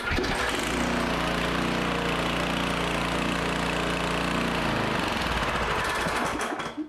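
Small single-cylinder four-stroke engine on a Cub Cadet rototiller starting on its newly replaced recoil starter rope: it catches about half a second in and runs steadily for several seconds, then is shut off and winds down near the end.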